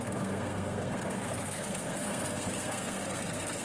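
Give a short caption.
Kubota DC60 combine harvester running steadily while cutting standing rice: a continuous engine drone with the machinery running.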